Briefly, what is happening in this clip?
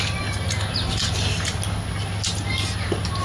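Close-up eating sounds of a man eating rice and meat by hand: wet chewing and lip smacks heard as many short clicks, over a steady low hum.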